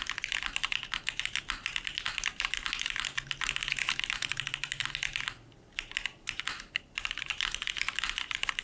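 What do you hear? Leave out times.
Continuous fast typing on a 60% mechanical keyboard with lubed and filmed Cherry MX Black linear switches under GMK keycaps, the key strokes clicking in quick succession. After a few short pauses.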